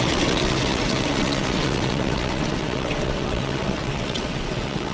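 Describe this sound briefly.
Car-wash water jets and foam pounding on a minivan's windshield and roof, heard from inside the cabin.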